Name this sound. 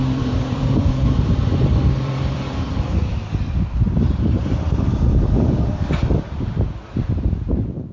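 vehicle engine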